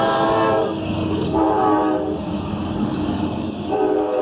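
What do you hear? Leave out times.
Diesel freight locomotive's air horn blowing repeated blasts, most of them long and one or two short, as a CSX freight train approaches and passes beneath. Under the horn, the locomotive and the autorack cars rolling over the rails make a steady rumble.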